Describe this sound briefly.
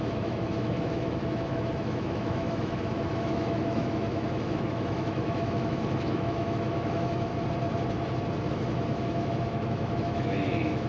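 Steady drone inside a semi-truck cab at highway cruising speed: the Paccar MX13 diesel engine running at an even pitch, mixed with road and tyre noise.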